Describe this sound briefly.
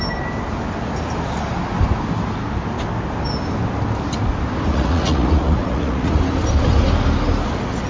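Steady rumble of road traffic.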